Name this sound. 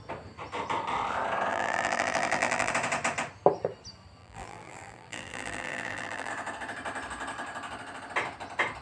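power tool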